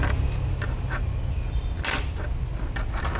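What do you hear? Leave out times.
A plastic ballpoint pen clicking and tapping on a wooden desktop as a kitten paws at it: a few sharp clicks.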